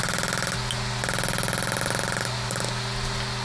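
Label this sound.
leather beveler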